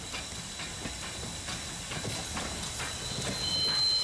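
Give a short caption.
Norfolk and Western No. 475, a 4-8-0 steam locomotive, approaching tender-first with its train: steam hiss and exhaust chuffs mixed with wheels clicking over the rails, growing louder as it nears.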